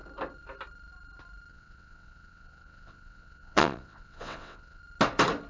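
Sharp knocks and clatter from handling the plastic cabinet of a CRT television: one loud knock about three and a half seconds in and a quick run of three near the end, over a steady high-pitched tone.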